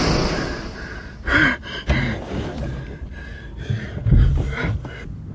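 A man gasping for breath in several short, ragged bursts, with a low thump about four seconds in, the loudest moment.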